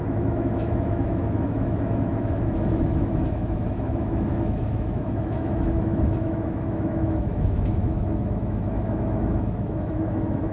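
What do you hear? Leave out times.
Mercedes-Benz O530 Citaro city bus engine running steadily as the bus drives, heard from inside the passenger cabin. The engine note shifts a little in pitch, with a few light clicks from the cabin.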